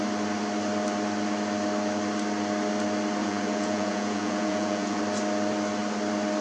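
Steady electrical hum and fan whir from the powered-up PDP-11 and bench test gear, with several constant tones and an even hiss. A few faint clicks sound over it.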